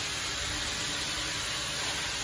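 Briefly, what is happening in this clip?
Steady, even hiss over a low rumble from a running tunnel furnace for baking dye-sublimation mugs.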